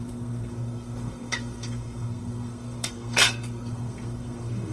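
Forks and knives clinking against dinner plates as people eat: a few separate clinks, the sharpest about three and a half seconds in, over a steady low hum.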